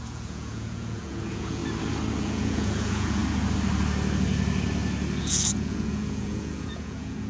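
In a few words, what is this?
motor vehicle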